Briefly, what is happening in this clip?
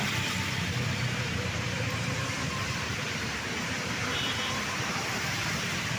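Steady roadside traffic of cars and motorcycles passing.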